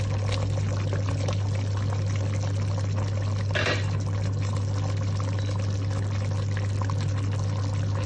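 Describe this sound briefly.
Chicken pieces simmering in broth in a metal pot on the hob: a steady watery hiss over a low hum.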